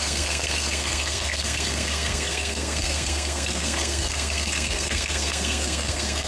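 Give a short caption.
Pieces of sea bass frying in hot oil in a frying pan.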